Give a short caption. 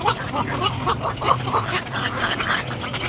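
Heron chicks giving a dense run of short, rapid calls.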